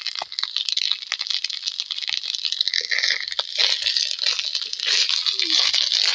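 Sliced onions, green chillies and garlic sizzling and crackling in hot oil in an iron kadai, a thick stream of fine pops and spits, with a metal spatula scraping and clicking against the pan now and then as the mixture is stirred.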